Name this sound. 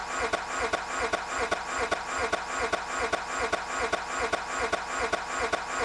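car starter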